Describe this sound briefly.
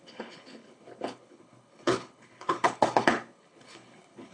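A golf ball knocking inside a hand-held 3D-printed plastic sphere lined with aluminium foil.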